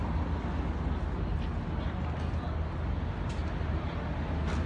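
City street traffic noise: a steady low rumble of road traffic, with a few faint clicks.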